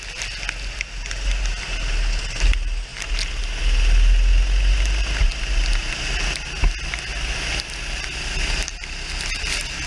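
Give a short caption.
Onboard audio from a kart racing on a wet track: its engine running hard under heavy wind buffeting on the microphone, with water spray crackling against the camera.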